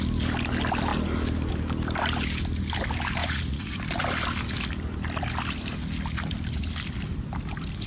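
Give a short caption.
Footsteps wading through shallow water and wet mud, with small splashes and squelches.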